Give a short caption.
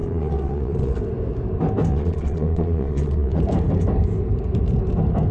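Seibu Laview limited-express train running, heard from inside the car.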